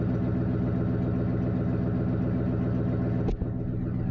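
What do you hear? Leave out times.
Ford 5.4-litre V8 running at a steady idle after a cold start, heard close to the tailpipe.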